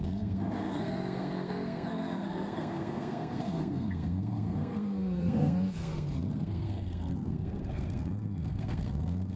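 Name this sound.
race car engine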